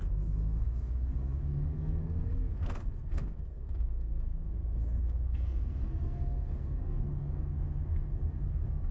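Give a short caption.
Car engine and road rumble heard from inside the cabin while driving, the engine pitch rising and falling as the car speeds up and slows.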